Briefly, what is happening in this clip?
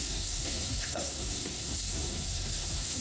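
Onion paste going into hot oil with cumin seeds and bay leaves in a kadai: a loud sizzle that starts suddenly as the paste goes in and carries on steadily as it fries.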